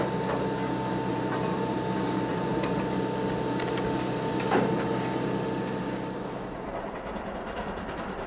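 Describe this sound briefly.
A class 50 steam locomotive standing, hissing steadily with a couple of short clicks.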